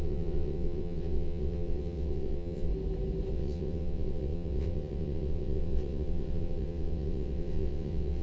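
Airbus A319 cabin noise: a steady rumble of the jet engines with a constant hum, loudness level throughout, as the airliner rolls at low power shortly before takeoff.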